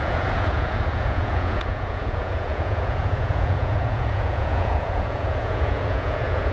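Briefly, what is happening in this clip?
Boeing 737-800's CFM56 jet engines running as the airliner rolls down a wet runway.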